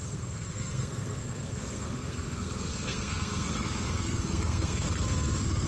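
Low engine rumble of a motor vehicle running nearby, growing louder about two-thirds of the way through, with a faint steady high whine over it.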